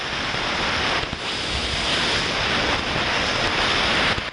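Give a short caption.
Steady wind rushing over the microphone mixed with the hiss of heavy rain and wet-road spray, from a motorcycle riding at highway speed in the rain.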